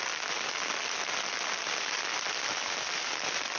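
Heavy rain falling steadily, an even hiss of countless drops.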